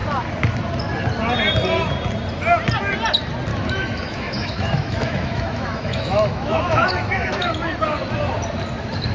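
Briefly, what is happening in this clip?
Basketball game on a hardwood gym court: the ball bouncing, over steady chatter and calls from spectators and players.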